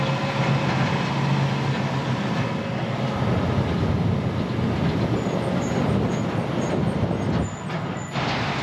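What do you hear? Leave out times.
A heavy vehicle's engine running steadily.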